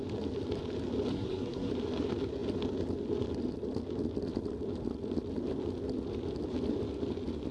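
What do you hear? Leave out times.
Mountain bike rolling fast over a gravel forest track.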